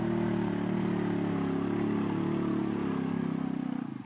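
ATV engine running hard under load while its wheels spin and throw mud as it is dragged out of a gully, then dropping back about four seconds in to a slow, evenly pulsing low-rev putter.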